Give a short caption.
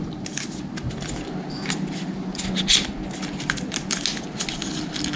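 Hands handling the packaging and accessories of a new laptop during unboxing.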